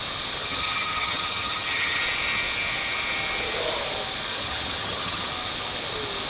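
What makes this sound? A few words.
milling machine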